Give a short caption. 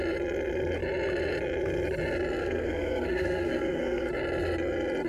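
Red howler monkey howling: a loud, deep, unbroken roar held steady without a pause.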